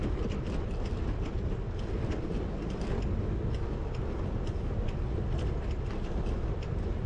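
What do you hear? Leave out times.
Steady wind and road rumble on a bicycle-mounted action camera's microphone while riding through city streets, with scattered short rattles and clicks from the bike and passing traffic.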